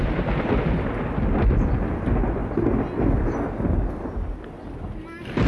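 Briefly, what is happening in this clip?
Two thunderclaps.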